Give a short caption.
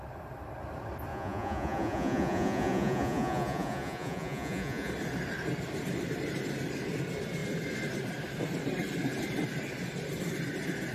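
An EP1 electric locomotive passes close by hauling a long passenger train.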